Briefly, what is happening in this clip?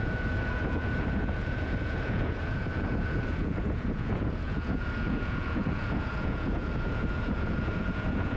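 Motorbike ride heard from on board: the engine running steadily under heavy wind rumble on the microphone.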